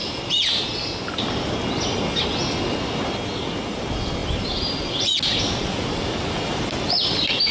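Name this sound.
flying fox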